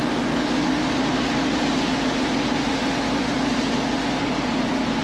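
Steady drive noise heard from inside a 1983 Jeep CJ-7 at road speed on a wet highway: the AMC 258 inline-six's drone through its Borla exhaust, mixed with wind and the hiss of tyres on the wet road. The level stays even throughout.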